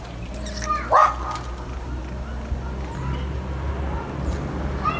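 An animal's single sharp bark about a second in, with a fainter call near the end.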